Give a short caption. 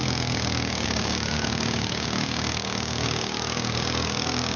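Several riding lawn mowers' small engines running together as the mowers drive around, a steady mechanical drone.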